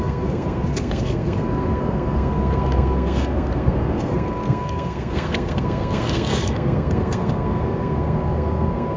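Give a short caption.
Steady outdoor background rumble, with a faint high steady tone and a few brief scrapes or rustles.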